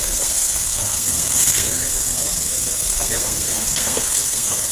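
Steady high-pitched hiss with faint, indistinct voices underneath and a brief louder swell of noise about one and a half seconds in.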